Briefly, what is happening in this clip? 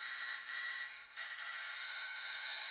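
Surface grinder wheel grinding a chamfer on the edge of a hand-fed metal workpiece in a chamfering block: a loud, high, steady screech in two passes.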